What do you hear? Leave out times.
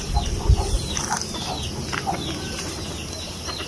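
Hens clucking faintly.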